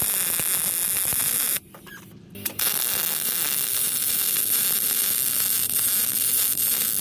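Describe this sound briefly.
MIG welder arc crackling steadily as beads are laid uphill on a steel truck frame splice, using .030 wire and 75/25 gas with the wire speed turned down for the vertical-up welds.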